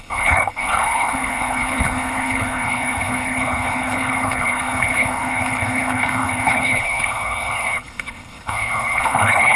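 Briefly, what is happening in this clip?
Radio-controlled model ship's motors and propellers running with a steady whine, with water noise around the hull.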